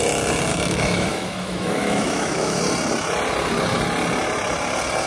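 Pickup truck engines running hard as the trucks drive and spin their tyres through deep mud. The sound is loudest at the start and eases a little after about a second.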